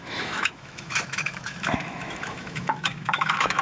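Light metallic clicks and clinks as the folding legs of a small portable camp stove are folded in and the stove is handled, the clicks coming more often in the second half.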